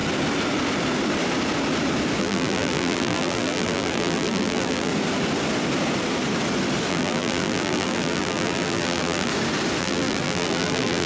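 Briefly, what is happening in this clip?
Container freight train passing close by.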